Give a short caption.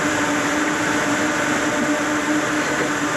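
Ring spinning frames running: a loud, steady whir of many spindles turning at speed, with a constant hum throughout.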